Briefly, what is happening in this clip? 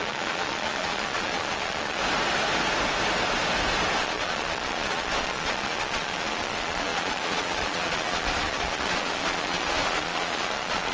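Automatic car wash in operation: a steady rushing noise of water spray and rotating brushes.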